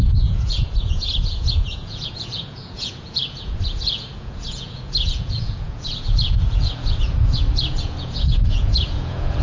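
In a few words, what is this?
bird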